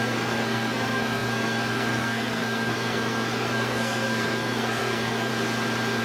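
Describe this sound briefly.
Steady machine hum with a faint high whine over an even hiss, unchanging throughout.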